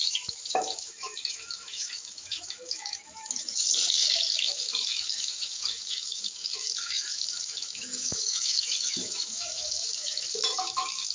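Boiled potatoes sizzling as they fry in hot oil, a steady hiss that swells about three and a half seconds in as more potatoes go into the pan. A few sharp clicks sound over the sizzle.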